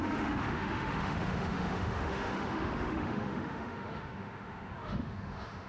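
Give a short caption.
Candymonium's Bolliger & Mabillard hyper coaster train running the track on a test run.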